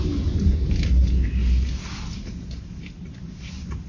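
A man biting into a sub sandwich and chewing with his mouth closed, close to the microphone. The chewing is louder in the first two seconds, then quieter.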